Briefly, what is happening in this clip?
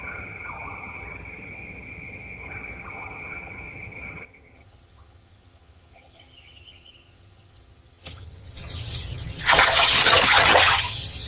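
A hooked snakehead thrashing at the surface after taking a soft frog lure.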